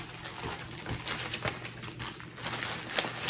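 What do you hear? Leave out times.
Crinkly rustling in irregular bursts as cross-stitch pieces are handled and sorted by hand on a table.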